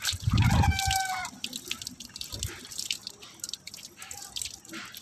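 Water poured over cut taro leaves, splashing and dripping onto a concrete floor in many small splashes. About half a second in, a farm animal calls once for about a second; this is the loudest sound.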